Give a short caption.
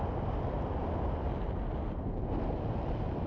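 Airflow of a paraglider in flight rushing over the camera microphone: loud, steady wind noise with a few brief dips.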